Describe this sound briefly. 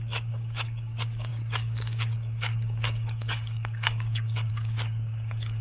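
Close-up crunching and chewing of raw green onion stalks, with many sharp, crisp bites and clicks.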